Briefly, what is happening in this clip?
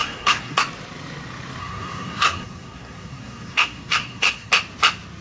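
A wooden mallet taps a chisel cutting into soft wood.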